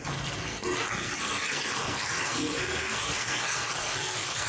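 Onions and ginger-garlic paste sizzling steadily in hot mustard oil in a kadhai while being stirred with a spatula, with one sharp click of the spatula against the pan about a second in.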